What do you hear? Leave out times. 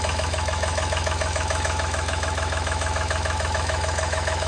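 Three-cylinder Deutz diesel engine on a Simco 2400 drill rig started with the ignition switch.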